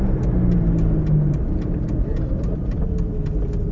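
Dacia Sport's engine running as heard inside the cabin while driving. Its steady note eases off about one and a half seconds in, and a fainter whine then falls slowly in pitch as the car runs on.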